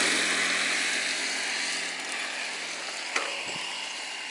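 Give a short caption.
Road traffic.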